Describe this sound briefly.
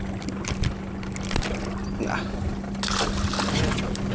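Sounds aboard a small fishing boat: water sloshing and trickling.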